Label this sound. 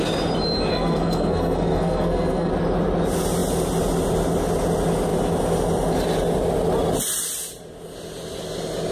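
freight train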